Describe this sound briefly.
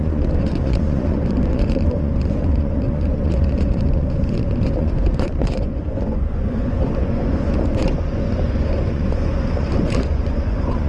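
Steady wind buffeting and road rumble on a bicycle-mounted action camera while riding, with a constant hum and many small scattered clicks and rattles.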